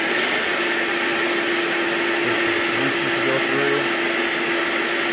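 Hoover Onepwr Spotless Go cordless carpet and upholstery cleaner switched on: its suction motor spins up with a quick rising whine, then runs steadily with an even rushing noise and a constant hum.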